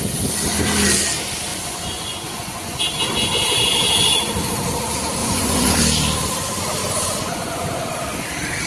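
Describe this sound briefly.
Two-wheeler traffic wading through a flooded street: motorcycle and scooter engines running with the splash and hiss of water thrown up by the wheels.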